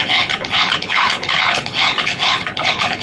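Handheld push-pump plunger mixer whisking moringa powder into water in a glass mug. It runs as a quick rhythm of rasping strokes, about three or four a second, as the plunger is pressed and the whisk spins in the liquid.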